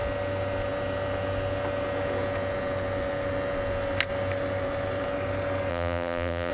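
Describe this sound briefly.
Small battery-powered aerator pumps running with a steady hum, bubbling air into the container of live shrimp bait.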